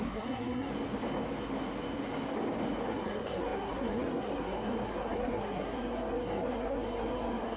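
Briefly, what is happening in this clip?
Running sound inside a JR 209-0 series electric train's motor car, unrenewed MoHa 209-135: a steady rumble of wheels and traction equipment at an even speed.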